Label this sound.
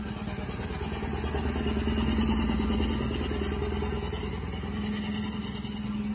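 steam tractor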